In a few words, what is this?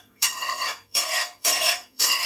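spoon stirring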